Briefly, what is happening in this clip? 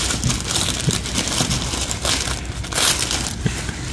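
Black tissue paper crinkling and rustling as hands unseal it and fold it back inside a gift box.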